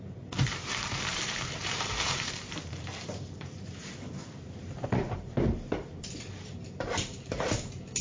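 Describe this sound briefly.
Hands opening a trading-card hobby box and pulling out its foil packs.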